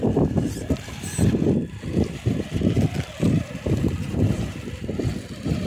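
Wind buffeting the microphone in irregular gusts while a Traxxas TRX-4 RC crawler drives over gravelly dirt. A faint steady whine comes from its electric motor.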